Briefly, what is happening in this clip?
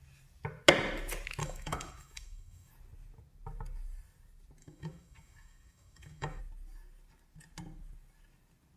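Soft handling noises and light taps of fingers pressing and straightening a polymer clay cane on a ceramic tile.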